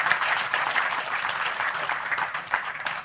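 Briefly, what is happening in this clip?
Audience applauding.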